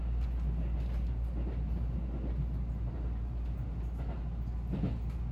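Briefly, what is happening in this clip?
Running noise inside an electric commuter train car on the move: a steady low rumble with a few brief knocks from the wheels and track.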